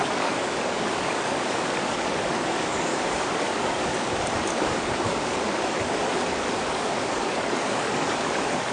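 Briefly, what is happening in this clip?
River water rushing steadily over a shallow, broken stony run.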